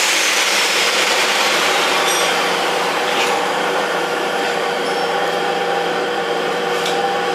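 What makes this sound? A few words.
electric motor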